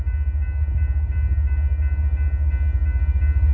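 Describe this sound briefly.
Union Pacific diesel freight locomotives approaching, with a low rumble growing louder and a grade-crossing bell ringing steadily.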